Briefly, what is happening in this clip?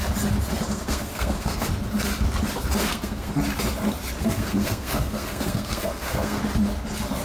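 Labrador retriever puppies suckling and jostling at their mother's teats: small irregular smacks and shuffling.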